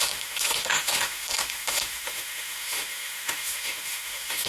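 Light metallic clicks and taps as the threaded metal end of a washing-machine hose is screwed by hand onto a brass drain valve. There is a quick run of clicks in the first two seconds, then only a few.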